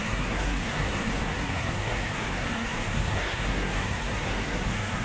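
Steady hiss of recording background noise, even from low to high, with a low hum underneath and no distinct events.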